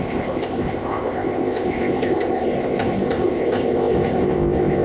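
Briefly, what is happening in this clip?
Heritage passenger train running past: carriage wheels rumbling on the rails.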